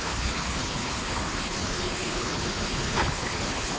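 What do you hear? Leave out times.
Steady outdoor background hiss with low rumble, and several faint, short high-pitched chirps and whistles scattered through it, one swooping down and back up.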